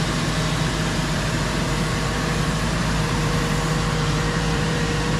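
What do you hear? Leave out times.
Steady, loud laundry-plant machine noise: a low hum under a hiss.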